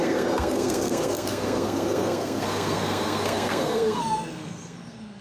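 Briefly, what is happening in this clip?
Bush bagless cylinder vacuum cleaner running on carpet with its floor tool.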